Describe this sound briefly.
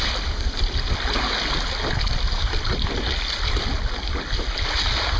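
Wind buffeting the microphone in uneven low gusts, over a steady hiss of water rushing along the hull of a Sunfish sailboat under way.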